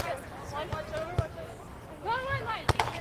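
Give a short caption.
Hands striking a volleyball during a beach volleyball rally: a handful of sharp smacks.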